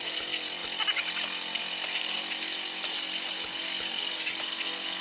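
A motor running steadily, with a few light clicks and knocks over it.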